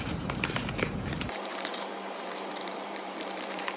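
Paper envelope being handled and opened by hand, giving a run of small crinkles and clicks of paper.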